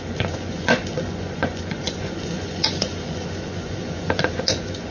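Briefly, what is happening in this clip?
Spoons knocking and clinking against a glass mixing bowl as seasoned rice is stirred: scattered sharp clicks.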